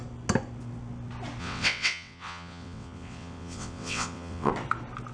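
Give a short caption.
Eggs being cracked against a stainless steel mixing bowl.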